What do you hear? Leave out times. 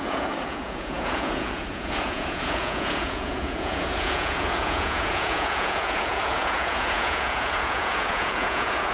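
Airbus A320 jet airliner landing: a steady engine hum on approach.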